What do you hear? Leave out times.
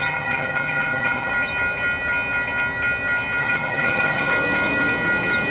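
Union Pacific locomotive horn sounding two long blasts, a short one and a final long one: the standard grade-crossing signal of an approaching train. Under it the rumble of the passing empty coal train grows louder.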